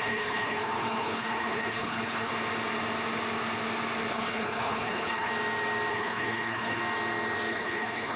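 Steel wire drawing machines running: a loud, steady mechanical drone with several steady high whines from the motors and capstans.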